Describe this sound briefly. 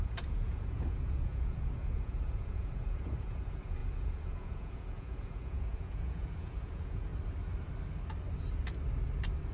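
Cabin noise of a 2019 Subaru Forester driving on a soft sandy dirt trail: a steady low rumble from the tyres and engine, with scattered light clicks and rattles.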